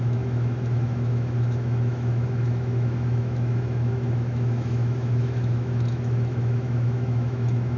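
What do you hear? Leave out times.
Steady low electrical hum from the rework bench equipment, unchanging throughout, with a few faint ticks.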